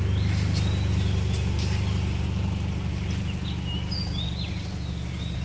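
Honda Civic engine idling, a steady low hum that eases slightly after a couple of seconds, with birds chirping over it.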